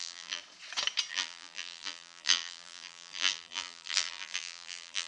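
Irregular metallic clicks and clinks of Ridetech coilover parts (spring, perch and hardware) being handled and fitted together during assembly.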